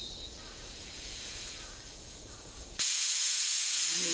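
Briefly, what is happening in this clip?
A low rumble.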